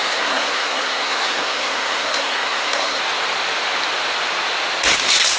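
Steady outdoor background hiss, then about five seconds in, close rustling of clothing and footsteps on the leaf-littered path, with a sharp thump, as a hiker walks right past the microphone.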